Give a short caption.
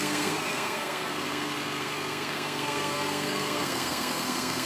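Menzi Muck A91 walking excavator's diesel engine running steadily while its hydraulics move the legs and boom, the engine note dipping briefly several times as the hydraulics take load.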